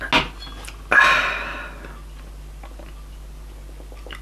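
A sharp knock as a glass is set down on a table, then about a second in a loud breathy exhale, a sigh after a gulp of drink, fading out within a second.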